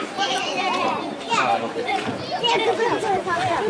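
Children's voices shouting and calling out, several overlapping, with some adult chatter mixed in.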